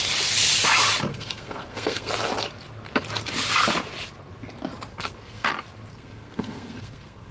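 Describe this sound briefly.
Cold buckwheat noodles (makguksu) being slurped up from chopsticks.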